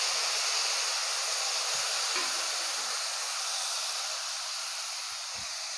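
Soaked rice sevai sizzling in hot oil in a kadai, the sizzle slowly dying down, with a single small clink about two and a half seconds in.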